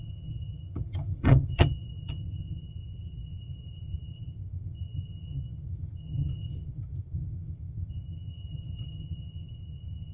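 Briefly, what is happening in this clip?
Car wash machinery heard from inside the car: a steady low hum under a high whine that starts and stops several times.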